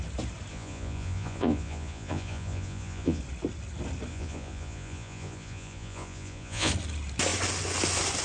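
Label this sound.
plastic bag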